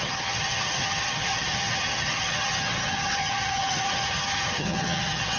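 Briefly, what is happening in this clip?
Steady whirring hiss of a small electric motor, such as the robot's cooling fan, with a faint steady whine.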